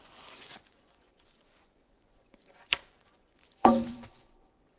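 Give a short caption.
Stiff roofing-felt sheets rustling and crinkling as they are handled on a log roof, with scattered knocks of wood.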